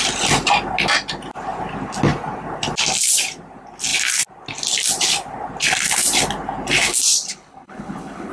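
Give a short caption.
Sticky slime packed with small foam beads being squeezed, poked and stretched by hand, giving a run of crackling clicks and wet, sticky pops.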